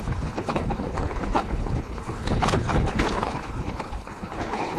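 Mountain bike rattling down a rough dirt singletrack at speed: tyres on dirt and roots, with frequent irregular knocks and clatter from the bike over a steady low noise.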